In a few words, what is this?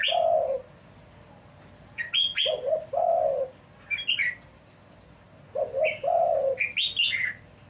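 spotted dove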